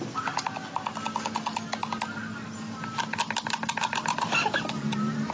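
Metal scraper blade scraping the rim of a motorcycle helmet shell by hand in quick back-and-forth strokes, about eight a second, in two runs of about two seconds each, taking off dried white filler.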